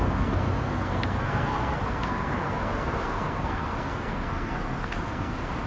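Steady outdoor background noise with a low rumble and a few faint clicks.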